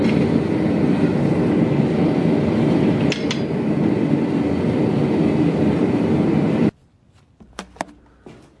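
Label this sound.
hammer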